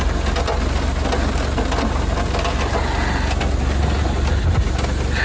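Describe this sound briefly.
Rain falling on a SsangYong Torres SUV, heard from inside the cabin: an even hiss with scattered sharp drop ticks over a steady low hum.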